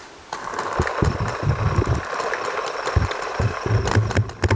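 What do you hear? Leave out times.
Paintball markers firing in rapid strings of sharp pops across the field, with breaks between bursts.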